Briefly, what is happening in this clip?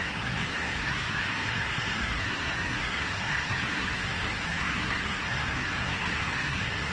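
Steady whooshing air noise of equipment cooling fans, with a low constant hum running under it.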